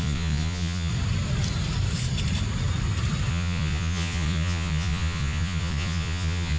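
Steady low rumbling background noise with no distinct pitch, plus a few faint ticks and rustles above it.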